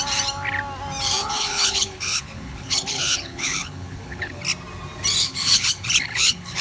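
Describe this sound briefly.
Rainbow lorikeets screeching, many short high calls in quick clusters with brief pauses between, while they feed from a hand-held cup.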